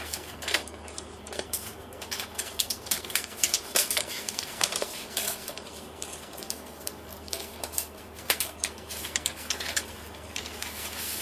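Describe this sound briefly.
Hands handling a MacBook Pro and its packaging.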